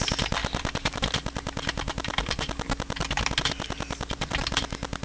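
Typing on a computer keyboard: a fast, continuous run of key clicks, over a low steady hum.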